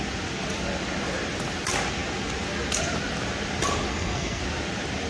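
Badminton rackets striking a shuttlecock in a doubles rally: four sharp pocks, roughly a second apart, the loudest about one and a half seconds in. Under them runs a steady low hum.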